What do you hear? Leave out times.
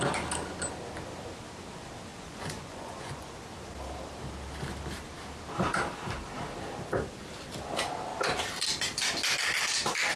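Aerosol spray-paint can spraying black paint onto a steel bayonet scabbard.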